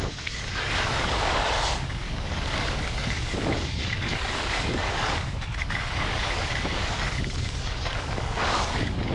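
Wind buffeting a skier's action-camera microphone during a fast downhill run, a steady heavy rumble, with swells of skis scraping the packed snow every few seconds as the skier turns.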